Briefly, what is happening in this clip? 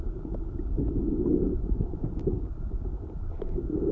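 Muffled underwater noise picked up by a submerged camera.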